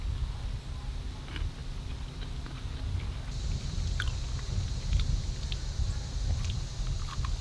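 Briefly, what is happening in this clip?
A person chewing a bite of pan-fried fish patty, with faint scattered clicks of chewing over a low wind rumble on the microphone.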